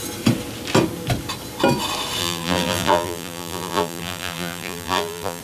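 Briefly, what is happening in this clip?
Metal exhaust pipe sections being handled and fitted up under a car: a string of light metallic knocks, clinks and scrapes.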